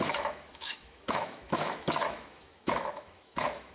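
Garlic cloves crushed under the flat of a chef's knife: the palm slaps the blade down onto a plastic cutting board in a series of sharp whacks, one or two a second, each with a brief metallic ring.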